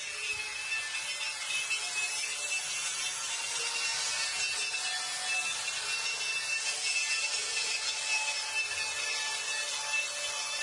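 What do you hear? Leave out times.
Electric angle grinder with an abrasive disc grinding rust off a steel diamond-plate sheet.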